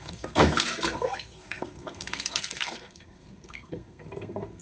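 Water splashing as a white duck bathes in a bathtub: heavy splashes about half a second in and again around two to three seconds, then lighter splashes and drips.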